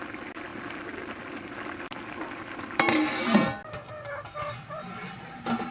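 A large aluminium cooking pot of vegetables bubbling at a boil, then about three seconds in its aluminium lid is set on with a loud metallic clang that rings briefly.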